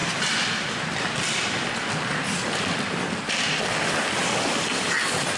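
Ice hockey play in an arena: a steady wash of skate and stick noise on the ice with thuds, echoing in the rink.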